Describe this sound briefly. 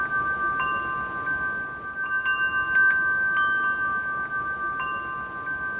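Tubular metal wind chime ringing.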